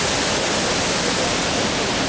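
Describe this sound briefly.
Loud, steady rush of the Upper Düden Waterfall, water pouring and churning over the falls as an even noise.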